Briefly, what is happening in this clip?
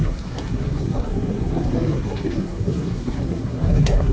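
Wind buffeting the microphone over water washing along the hull of a Yamaha 24 sailboat ghosting along in light air.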